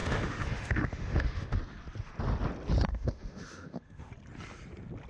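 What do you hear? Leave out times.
Wind buffeting the microphone and water splashing hard as a windsurf board and sail crash into the water during a tack.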